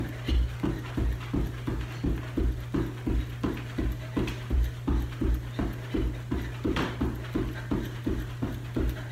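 Sneakered feet jogging in place with high knees on a rug over a wooden floor, landing in soft, even thumps about three times a second. A steady low hum runs beneath.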